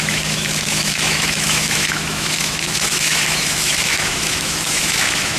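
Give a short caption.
Outdoor ambience.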